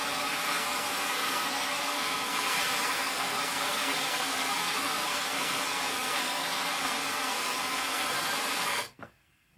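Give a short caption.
MAP gas hand torch burning with a steady hiss, heating seized steel set screws in an aluminum locking pin ahead of a water quench.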